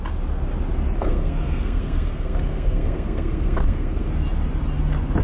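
A few knocks and bumps as a car door is handled, the loudest about three and a half seconds in, over a steady low rumble and a faint hum.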